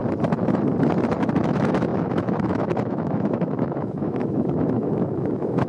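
Wind buffeting the microphone over the rumble of a vehicle driving on a rough dirt road, with scattered short rattles and knocks.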